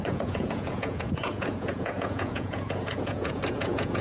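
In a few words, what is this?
hammer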